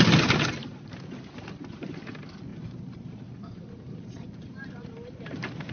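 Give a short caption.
Inside a slowly moving vehicle's cabin: a steady low engine and road hum with light rattles.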